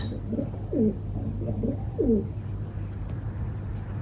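Young crow giving a few soft, low calls in quick succession over the first two and a half seconds.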